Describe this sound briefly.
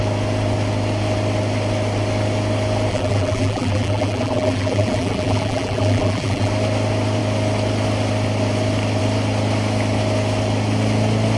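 Bass boat's outboard motor running steadily underway, a low, even drone over a hiss of wind and water.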